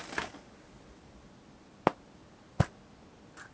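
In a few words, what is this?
plastic capsule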